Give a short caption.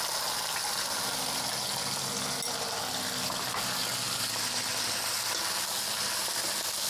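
Morning glory (water spinach) and oyster-sauce seasoning sizzling steadily in smoking-hot oil in a wok as it is stir-fried, with a few sharp clicks of the utensils against the wok.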